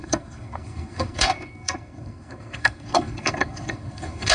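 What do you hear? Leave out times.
Steel 12 mm combination wrench clinking and clicking against the nut on a truck's clutch pedal push rod as it is turned and repositioned. The clicks come at irregular intervals.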